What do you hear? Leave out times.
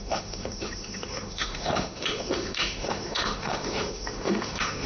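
Close-up eating sounds: a person chewing mouthfuls of rice and fish eaten by hand, with wet mouth clicks and lip smacks.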